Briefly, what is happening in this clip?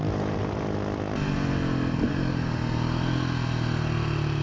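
KTM 690 SMC R's single-cylinder four-stroke engine under way.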